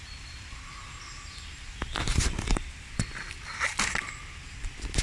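Handling noise from a small cardboard box of friction-head firecrackers being picked up and turned over in the hand. It comes as a few short scrapes and taps, starting about one and a half seconds in and recurring until the end.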